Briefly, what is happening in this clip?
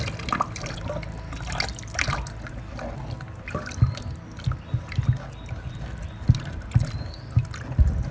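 Water pouring from a hose into a wooden bowl of pork pieces in a steel sink, rinsing the meat.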